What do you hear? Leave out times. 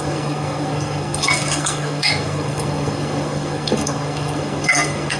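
Ladle knocking and clinking against a steel pot and a drinking glass, with small splashes of liquid as kanji is ladled into glasses.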